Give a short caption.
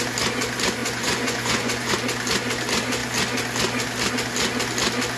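Hamada 600 offset printing press running at speed, its gears, cams and rollers making a steady, rapid mechanical clatter.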